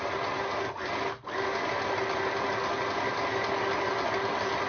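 Sew Simple 12-stitch mini sewing machine running steadily while winding a bobbin. It dips briefly about one and a half seconds in and cuts off at the end.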